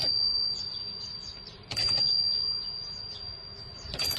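Small brass bell on a wooden dog-head pet doorbell, rung by pressing the dog's nose. It gives a clear, high ringing tone that fades slowly. The ring from a press just before the start is still fading, and it is rung again about two seconds in and near the end.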